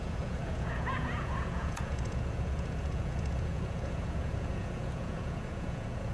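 Steady low outdoor rumble, with a brief faint warbling sound about half a second in and a single sharp click just after it.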